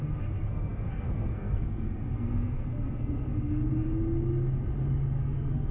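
Bombardier Challenger 350's Honeywell HTF7350 turbofans and rolling wheels, heard from inside the cockpit as a steady loud rumble while the jet accelerates down the runway on its takeoff roll. Partway through, a tone rises in pitch.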